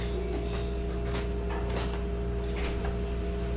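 Steady low hum with a few faint, light clicks or taps.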